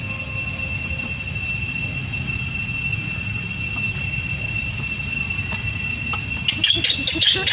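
Insects drone steadily and high-pitched in the background. About a second before the end, a baby macaque breaks into a rapid series of sharp, high-pitched screams, about six a second, as it is separated from its mother.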